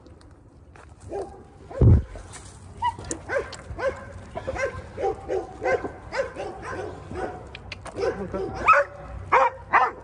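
Dogs barking over and over, a few barks a second, starting about half a second in, with a loud thump on the microphone about one and a half seconds in.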